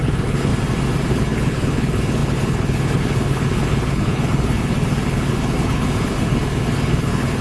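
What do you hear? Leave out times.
Steady, loud drone of a tour helicopter's turbine engine and rotor, heard from inside the cabin in flight.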